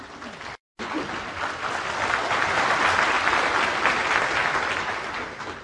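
Snooker arena audience applauding the end of a 42 break. The applause swells after a brief drop-out just under a second in, peaks midway and fades away near the end.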